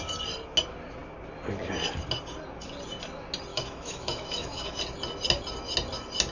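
Metal spoon stirring a cornstarch-and-cold-water slurry in a ceramic bowl, with many light irregular clinks and scrapes against the bowl.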